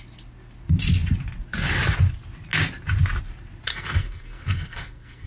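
Packing tape being pulled off a small cardboard box in several crackling strips, starting about a second in, with the cardboard knocking and rustling as the box is opened.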